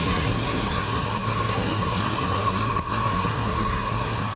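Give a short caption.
2002 Chevrolet Silverado pickup's engine idling steadily under the open hood, with a steady high whine over the idle.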